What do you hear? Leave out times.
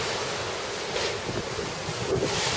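Storm surf heaving and breaking against a stone seawall, with strong wind buffeting the microphone.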